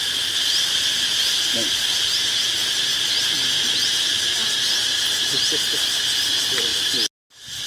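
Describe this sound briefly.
Steady insect chorus.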